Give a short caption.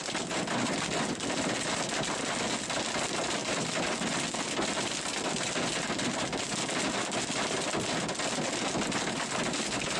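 Heavy rain and hail pelting a car's roof and windshield, a steady loud hiss with no break.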